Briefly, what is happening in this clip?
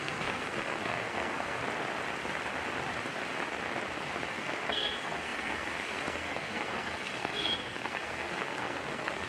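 Heavy rain pouring onto a street: a dense, steady hiss of rain splashing on the road.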